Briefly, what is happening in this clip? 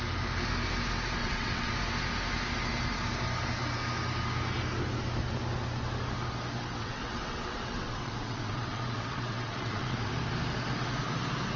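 Goodman central air conditioner condenser unit running: a steady low compressor hum under the rushing air of its outdoor fan, with a faint steady whine.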